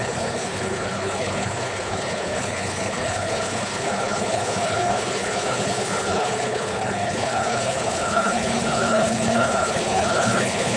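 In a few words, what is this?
mining excavator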